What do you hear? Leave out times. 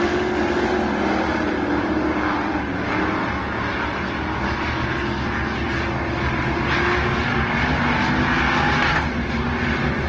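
A pack of WISSOTA Midwest Modified dirt-track race cars running laps together, their V8 engines droning loudly.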